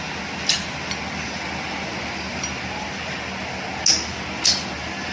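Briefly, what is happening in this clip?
Several light clinks on a ceramic plate as bare fingers pick grilled fish off it.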